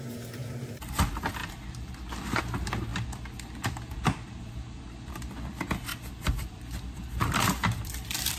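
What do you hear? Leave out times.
Handling noises: plastic packaging crinkling and rustling.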